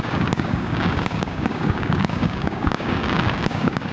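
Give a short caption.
Aerial fireworks shells bursting in quick succession, with a continuous rattle of crackling and popping between the louder bangs.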